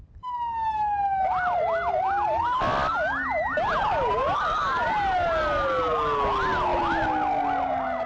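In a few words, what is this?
siren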